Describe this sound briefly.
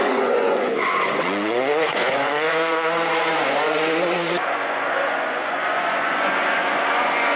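Rally cars at full speed on a special stage. A Subaru Impreza's turbocharged flat-four revs hard through a corner with sharp cracks from the exhaust. After a cut, another rally car accelerates up through the gears, its engine note climbing and dropping at each shift.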